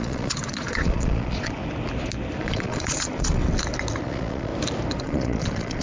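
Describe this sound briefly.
Pliers clicking and scraping against a crankbait's treble hooks as they are worked out of a striped bass's mouth: scattered sharp clicks and small scrapes over a faint low rumble.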